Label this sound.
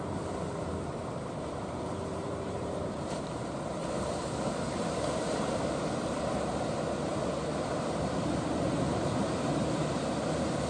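boat engine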